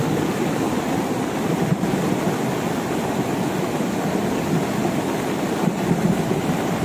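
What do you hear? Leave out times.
Cold lahar from Semeru volcano: a muddy torrent of floodwater and volcanic debris rushing steadily down the river channel, a swelling flood.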